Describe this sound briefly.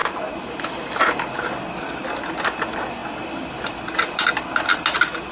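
Scattered plastic clicks and rattles from a 1/34-scale diecast front-loader garbage truck model worked by hand, as its lift arms and forks are moved and a miniature dumpster is handled against them.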